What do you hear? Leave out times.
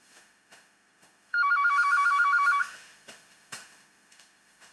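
Smartphone ringtone playing a classic telephone-bell trill.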